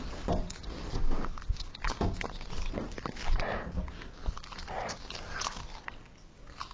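Pet animal sounds: irregular clicks and taps with a few short animal noises, and a sharp knock about three and a half seconds in.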